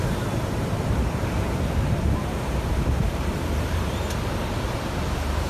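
Surf breaking and washing up the beach, with wind buffeting the microphone into a steady low rumble.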